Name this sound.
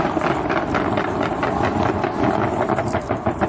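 fireworks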